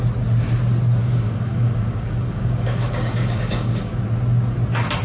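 Steady low machine hum, with a utensil scraping and clinking in a stainless saucepan from about two and a half seconds in as sugar and corn flour are stirred in.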